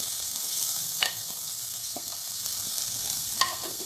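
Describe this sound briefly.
Chopped onions sizzling as they go into hot butter and fried garlic in a stainless steel kadai, with a steady hiss of frying and a few sharp clicks of the steel spoon scraping them off the plate.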